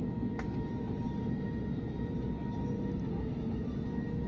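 Steady jet engine rumble heard inside the cabin of an Airbus A320-family airliner taxiing, with a faint steady whine over it. A single sharp click about half a second in.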